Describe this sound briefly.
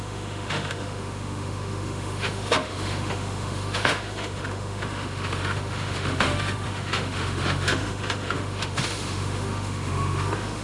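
Diesel engines of a JCB 3DX backhoe loader and a Mahindra Arjun 605 tractor running steadily, with scattered knocks and clanks as the backhoe digs stony soil.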